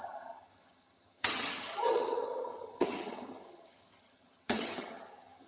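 A basketball bouncing on a gym floor: four slow dribbles about a second and a half apart, each ringing on in the large hall, over a steady high-pitched whine.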